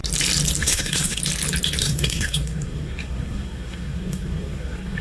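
Tamarind water poured in a thin stream into a pan of sambar, a faint splashing trickle for about two seconds, followed by a few faint ticks.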